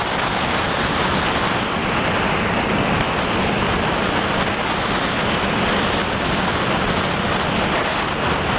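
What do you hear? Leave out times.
Steady rushing noise with a faint hum underneath: wind and propeller noise on the FPV aircraft's onboard camera microphone in flight.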